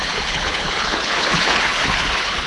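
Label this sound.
waves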